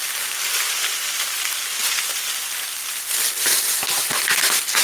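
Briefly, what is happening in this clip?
Perlite granules pouring from a bag into the space around a crucible: a steady high hiss with scattered small clicks of grains landing.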